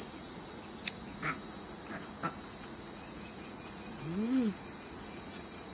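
Steady high-pitched chorus of crickets, with faint chewing and a few small mouth clicks from someone eating egg rice. About four and a half seconds in, a short closed-mouth "mm" rises and falls in pitch.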